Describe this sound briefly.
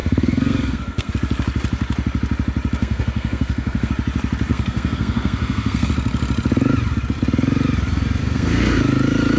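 Honda CRF250 Rally's single-cylinder engine running under load while riding, with the revs rising and falling as the throttle is worked and a few brief dips where it comes off the throttle.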